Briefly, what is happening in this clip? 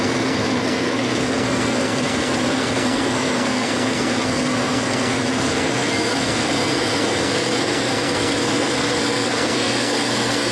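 Metal lathe starting up and running steadily under load, its tool turning down a steel bar spinning in a three-jaw chuck.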